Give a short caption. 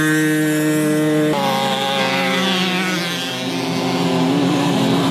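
Small two-stroke moped (Mofa) engines revving through a muddy off-road course, pitch climbing and dropping as the riders open and close the throttle.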